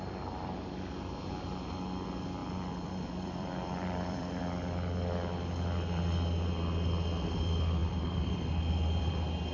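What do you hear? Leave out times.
Twin Rolls-Royce AE 3007 turbofans of an Embraer ERJ-145 running at taxi power: a steady high turbine whine over a hum.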